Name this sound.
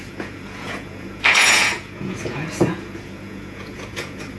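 pots and pans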